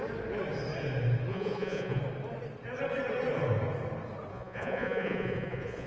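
Speech: voices talking throughout, with no other clear sound standing out.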